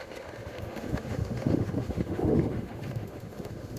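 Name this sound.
voice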